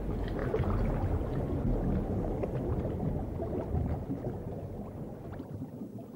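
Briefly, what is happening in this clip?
Muffled underwater ambience.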